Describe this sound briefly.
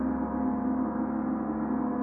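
Large Paiste Mercury planetary gong played with a felt mallet.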